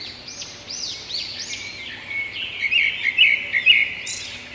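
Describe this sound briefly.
Birds singing.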